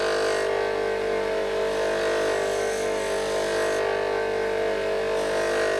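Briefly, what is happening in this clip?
Quick back-and-forth rubbing strokes on a wooden surface, in bursts with short pauses.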